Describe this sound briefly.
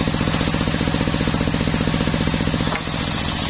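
Large circular sawmill blade ripping teak boards lengthwise.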